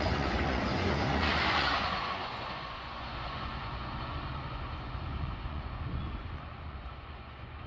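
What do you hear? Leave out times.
Vande Bharat Express electric train set running past on the line.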